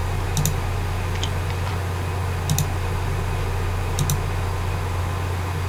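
A few faint computer mouse clicks, mostly in quick pairs, over near silence and a low steady hum.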